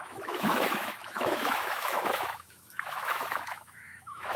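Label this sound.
water splashing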